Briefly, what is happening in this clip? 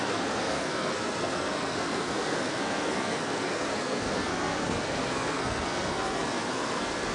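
Water rushing through a dam, a steady unbroken roar of falling and flowing water.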